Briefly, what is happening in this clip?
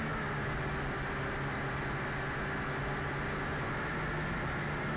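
JJRC H12C quadcopter's four motors and propellers, heard from its onboard camera in flight: a steady, loud buzzing whine with several pitches.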